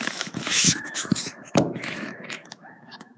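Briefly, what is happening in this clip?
Rustling handling noise from a phone camera being swung about.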